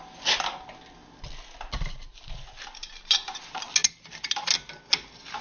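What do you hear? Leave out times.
Small metal clinks and taps as a washer and spindle nut go onto a front wheel spindle and a wrench is worked on the nut to seat the hub and brake rotor.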